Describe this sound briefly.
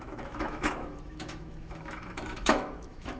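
Wire burner retaining clips being worked off their metal brackets with pliers.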